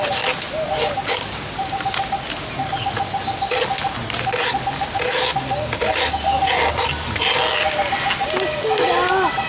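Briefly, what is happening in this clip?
Banana flower being shaved and chopped against a fixed upright blade held down by the foot: irregular sharp cutting clicks. Birds call in the background, one repeating a rapid run of even notes.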